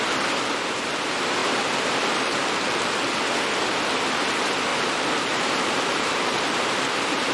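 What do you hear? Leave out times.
Steady heavy rain.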